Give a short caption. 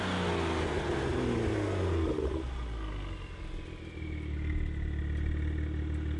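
BMW M2's turbocharged straight-six running through a full iPE titanium exhaust, accelerating hard with its pitch climbing, stepping down at a gear change and falling again as the car passes.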